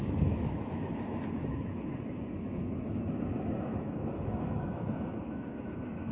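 Low rumble of a BNSF intermodal freight train moving away, fading slowly.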